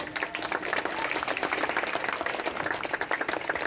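Large crowd applauding, many hands clapping densely and steadily.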